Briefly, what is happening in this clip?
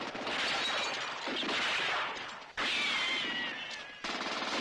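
Film battle gunfire from automatic rifles and machine guns.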